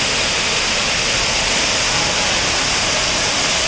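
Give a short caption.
Muddy floodwater pouring off a rock cliff as a temporary waterfall: a loud, steady, deep rush.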